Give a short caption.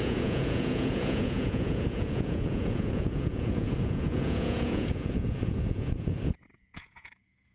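Motorcycle riding at speed, heard from a camera mounted on the bike.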